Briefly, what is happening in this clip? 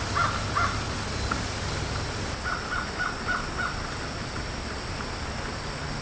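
Crows cawing faintly in runs of short harsh calls over a low steady hum.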